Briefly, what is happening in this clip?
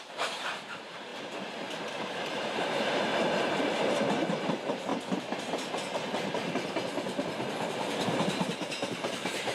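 A long freight train of open-top wagons rolling past close by, the wheels clattering rhythmically over the rail joints in a steady clickety-clack.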